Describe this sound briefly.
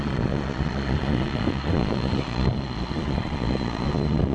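Boeing 747-400 jet engines running as the four-engined airliner rolls along the runway: a steady loud rumble with a thin high whine over it.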